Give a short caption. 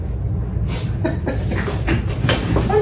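Cardboard box being opened and rummaged through: flaps pulled back, with cardboard scraping, rustling and knocking in short irregular bursts.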